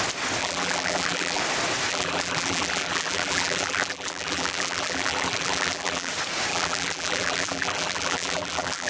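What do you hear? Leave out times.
Hailstorm: a dense, steady patter of hailstones striking the ground and yard, made of countless separate small impacts.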